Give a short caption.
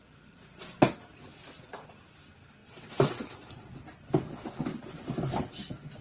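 Scattered light clicks, taps and knocks at irregular intervals.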